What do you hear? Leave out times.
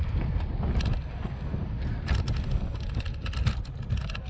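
Wind buffeting the microphone of a cyclocross bike's onboard camera, over the low rumble of knobby tyres rolling on dirt.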